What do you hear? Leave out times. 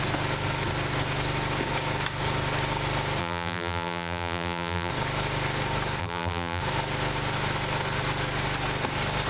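Cold-mix pothole-filler mixer running steadily: a constant low motor hum under a continuous gritty churning as the bitumen and aggregate are mixed.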